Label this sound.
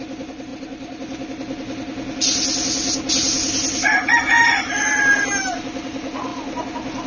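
spray gun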